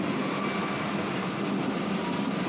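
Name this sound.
freight train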